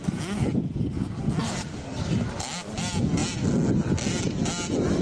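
65cc two-stroke motocross bike engines revving hard, their pitch rising and falling over and over as the riders work the throttle.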